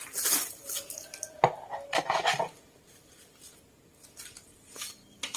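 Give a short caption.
Hands handling a paper-wrapped foam bouquet core and small tools.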